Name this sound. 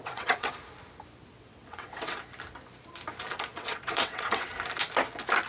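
plastic packaging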